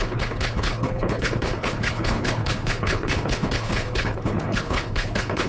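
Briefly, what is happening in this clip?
Automatic gunfire.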